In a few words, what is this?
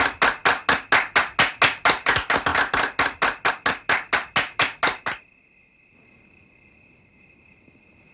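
applause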